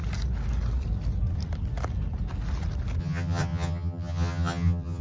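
Romaine lettuce leaves rustling and crackling as they are handled, with short sharp snips of garden scissors cutting the stems, over a low steady rumble.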